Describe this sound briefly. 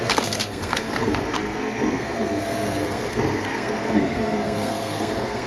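Upright vacuum cleaner running over carpet with a steady hum.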